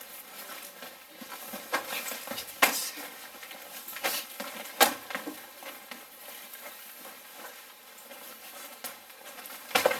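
Light-contact taekwon-do sparring: padded gloves and foot protectors striking in a handful of sharp slaps, loudest about two and a half and four and a half seconds in, with feet shuffling and padding on a hard floor between them.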